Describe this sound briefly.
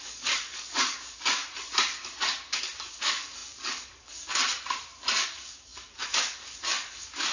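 Hand salt and pepper grinders being twisted.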